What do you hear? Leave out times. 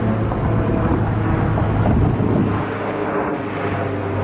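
Electric commuter train approaching along the track.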